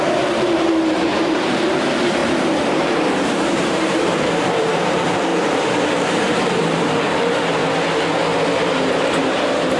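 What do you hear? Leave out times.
A field of dirt late model race cars running laps under racing speed, their V8 engines loud and continuous, the combined engine note rising and falling as the cars circle the track.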